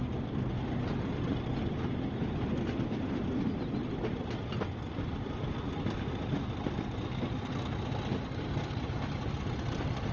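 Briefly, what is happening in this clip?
Class 31 diesel locomotive hauling a train, heard from a coach window: engine running steadily under the noise of wheels on the rails.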